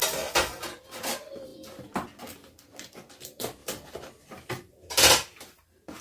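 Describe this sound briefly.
Cardboard box being handled and slit open with a kitchen knife: scraping, rustling and tapping.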